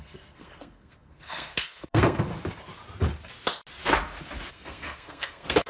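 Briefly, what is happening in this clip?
A scuffle: irregular thumps and slaps, with rustling of bedding.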